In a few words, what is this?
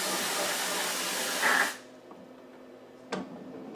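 air blow gun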